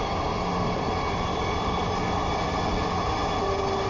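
Inside a moving metro train car: the steady running noise of the train at speed, with a low steady hum and faint high tones held throughout.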